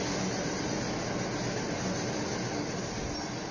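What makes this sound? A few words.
wire mesh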